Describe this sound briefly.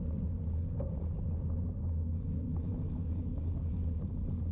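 Steady wind buffeting on the microphone and the rumble of a cyclocross bike's tyres on dirt and tarmac while racing, with scattered knocks from bumps in the path.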